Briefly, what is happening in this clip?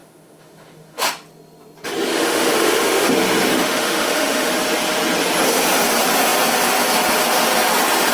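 A few sharp clicks.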